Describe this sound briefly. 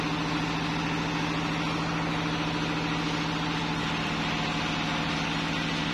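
Metal lathe turning a steel pin, the tool cutting with a steady machine drone and a dense cutting noise.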